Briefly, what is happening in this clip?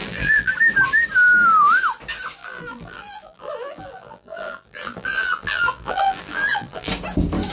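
American Bully puppies whining in high-pitched, wavering cries.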